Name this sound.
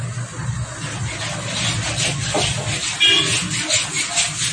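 scooter repair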